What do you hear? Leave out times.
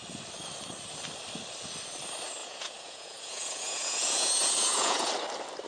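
Radio-controlled quad bike driving over loose gravel: a rough hiss of tyres and stones that swells as it comes close and fades as it moves off, several times.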